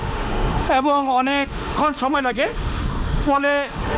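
A man speaking Bengali in three short phrases, with a steady low rushing noise filling the pauses between them.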